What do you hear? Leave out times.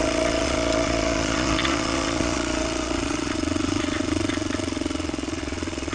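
A sport quad's single-cylinder four-stroke engine running at a fairly even pace while it is ridden over a rough dirt trail, with scattered knocks and clatter as it goes over rocks and bumps.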